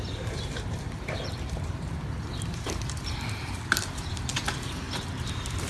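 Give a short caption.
Fingers picking and scraping through wet, muddy soil: faint scattered clicks and soft rustles over a steady low background rumble.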